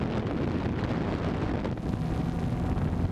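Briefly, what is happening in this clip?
DJI Phantom 2 quadcopter's electric motors and propellers buzzing, heard from the camera mounted on the drone, with wind on the microphone. The pitch steps up and down as motor speeds change.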